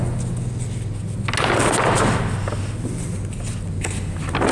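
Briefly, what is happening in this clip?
Paper pages of a drawing notebook being turned.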